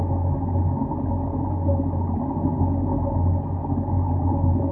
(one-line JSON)
{"title": "Panevėžys, Lithuania, the dam", "date": "2020-11-21 13:15:00", "description": "Listening the metalic construction of a small dam", "latitude": "55.73", "longitude": "24.38", "altitude": "49", "timezone": "Europe/Vilnius"}